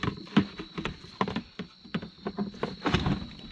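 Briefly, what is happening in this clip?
Hollow plastic knocks and scraping as a gray plastic tote cover is handled and fitted over a portable diesel heater, in a run of irregular clunks and clicks.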